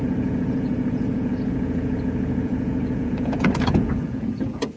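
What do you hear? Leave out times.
A steady engine drone, like a vehicle idling.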